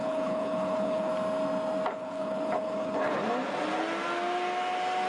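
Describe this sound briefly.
Woodworking machinery with dust extraction: a steady motor whine.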